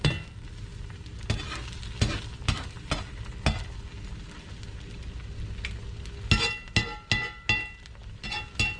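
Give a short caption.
Eggs frying in a cast iron skillet: a steady sizzle with occasional sharp knocks.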